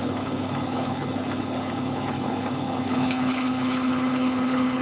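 Metal lathe starting up and running, its chuck spinning a mild steel bar while a freshly hand-sharpened 5/8-inch twist drill bores into it: a steady motor hum with a scratchy cutting noise that grows about three seconds in. The drill is cutting cleanly rather than tearing through the steel.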